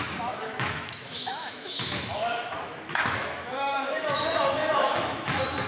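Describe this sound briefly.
Basketball game play on a hardwood gym floor: the ball bouncing repeatedly, mixed with indistinct shouts from the players, all echoing in the large gym.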